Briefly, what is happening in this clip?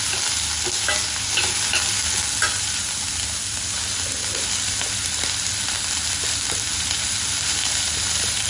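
Sliced onion and bell peppers sizzling steadily in oil in a non-stick kadhai.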